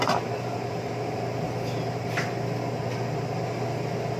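An aluminium lid is set down onto a large aluminium stockpot, with a short metallic clatter right at the start. A steady low hum follows.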